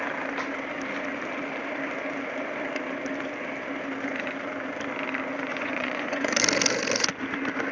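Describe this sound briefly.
TT-scale model train running, heard from a camera riding on one of its wagons: a steady motor-like hum with the rattle of wheels on the track.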